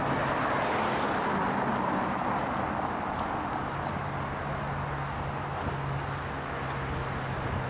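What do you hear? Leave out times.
Roadside traffic noise.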